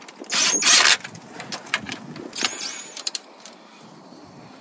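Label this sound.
power driver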